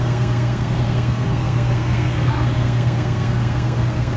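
Steady low motor hum with a constant deep drone.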